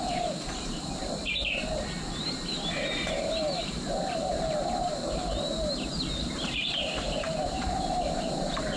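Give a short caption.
Several birds chirping and calling all through, repeated low warbling chirps overlapping higher, squeaky twitters.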